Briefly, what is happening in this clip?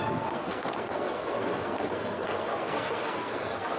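Railway passenger coaches rolling past over a timber trestle: steady wheel-on-rail noise with scattered clicks from the wheels crossing rail joints and a few brief wheel squeals.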